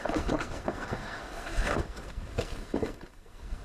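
Cardboard boxes being handled and shifted inside a large cardboard box: scattered light knocks and rustling.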